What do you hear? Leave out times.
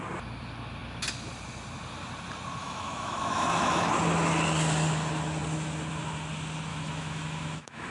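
A bus passes close by.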